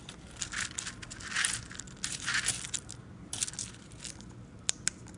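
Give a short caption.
African grey parrot eating from a metal bowl of seed and pellet mix: irregular crunches, cracks and sharp clicks as its beak picks through and bites the food, coming in clusters with short pauses between.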